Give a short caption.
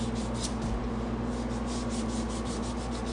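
Sandpaper rubbed by hand along a wooden knife handle, in quick, even back-and-forth strokes, over a steady low hum.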